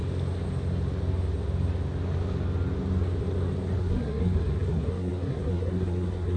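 Azimut motor yacht's engines running steadily: a deep, even drone of several low tones with no change in pitch.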